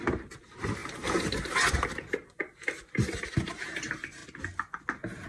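Hard plastic 3D-printed helmet pieces being handled and fitted together: irregular taps, clicks and scraping of plastic against plastic.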